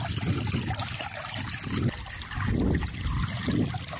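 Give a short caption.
Small shallow stream trickling steadily over stones.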